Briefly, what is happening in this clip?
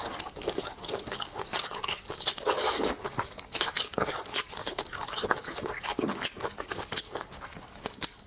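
Close-miked eating of beef marrow bones: steady wet chewing of the meat and marrow, a dense run of short clicks and smacks.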